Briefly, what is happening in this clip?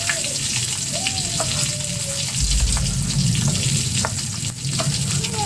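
Pestle grinding and scraping chillies, shallots, salt and shrimp paste in a cobek mortar to make sambal terasi: a steady gritty scraping dotted with small sharp knocks of the pestle against the mortar.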